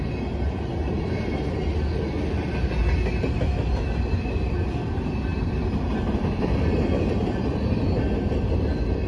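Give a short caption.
Freight train of covered hopper, gondola and tank cars rolling past at close range: a loud, steady rumble of steel wheels on rail, with a thin steady squeal and a few sharp clicks.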